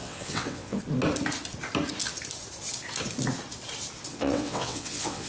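Puppies playing on a hard floor: a few short, low vocal sounds among scattered light knocks and clicks, the sharpest knock about four and a half seconds in.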